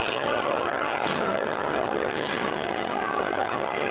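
Overlapping voices of people talking and calling out in a large hall, with a brief sharp burst of noise about two and a half seconds in.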